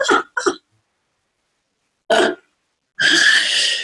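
A person's laughter heard over a video call, trailing off in a few short bursts, then one short vocal burst a little past halfway and a breathy sound near the end, with dead silence between.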